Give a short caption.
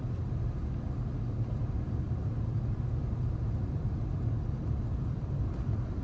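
Car driving at a steady speed: a constant low rumble of engine and tyre noise on the road.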